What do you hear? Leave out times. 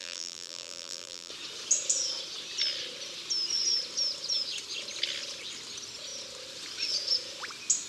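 Pond at night with frogs croaking in short scattered calls and a few high chirps over them.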